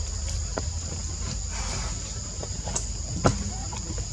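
Steady high-pitched drone of forest insects, with a few faint clicks and a sharper tick about three and a half seconds in.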